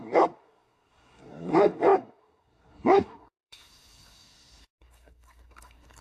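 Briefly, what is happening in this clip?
Doberman barking: eight loud, sharp barks in four quick bunches (three, two, two.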